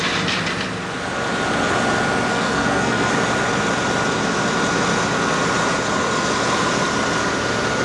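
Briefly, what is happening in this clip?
Diesel semi trucks running, with a steady engine rumble.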